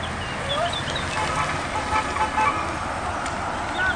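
Roadside sound of a cycle race passing: a steady rushing noise with short bird chirps early on, and a louder pitched sound in the middle that rises and falls for about a second.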